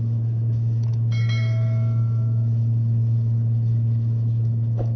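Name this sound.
air conditioner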